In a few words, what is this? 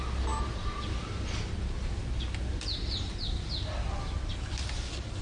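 animal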